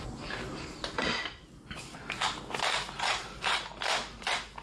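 Hand-twisted pepper mill grinding black peppercorns, one click about a second in, then regular ratcheting grinding strokes at about two and a half a second from about two seconds in.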